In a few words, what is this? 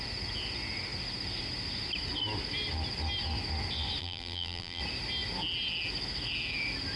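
insects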